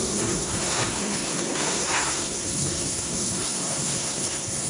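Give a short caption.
Water spraying from a garden hose nozzle onto a car body as it is rinsed.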